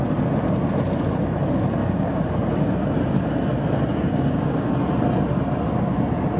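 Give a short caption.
Scania 164L 480 V8 truck engine running steadily at cruise, with road noise, heard from inside the cab.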